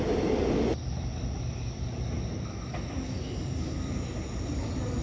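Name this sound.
diesel train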